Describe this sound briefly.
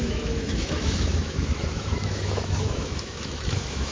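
Wind buffeting a phone's microphone outdoors: a low, unsteady rumble.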